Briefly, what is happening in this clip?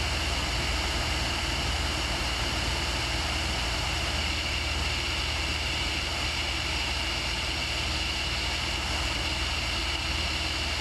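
Steady engine and propeller noise of the aircraft carrying the camera, mixed with wind, holding an even high-pitched drone with a low rumble beneath and no change in pitch.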